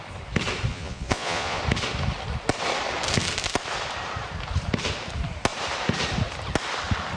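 Weco 'Twilight Zone' firework battery firing: shots launch and burst in an irregular run of about a dozen sharp bangs, roughly one every half second to second, over a continuous hiss.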